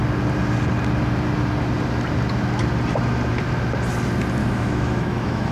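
A steady mechanical hum with several steady tones in it, with a couple of faint clicks about halfway through as a spinning rod is cast and the reel worked.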